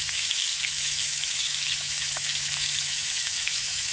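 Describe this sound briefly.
Floured muskrat pieces frying in hot oil in a cast iron skillet: a steady sizzle with small pops.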